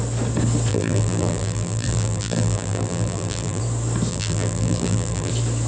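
A few small sharp clicks and taps as a soldering iron works on an IC's pins on a circuit board, over a steady low hum and a thin, high steady whine.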